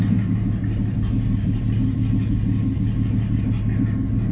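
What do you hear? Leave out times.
Chevrolet 4.3 L LB4 V6 with Holley Sniper EFI and open, unmuffled headers idling steadily at about 800 rpm.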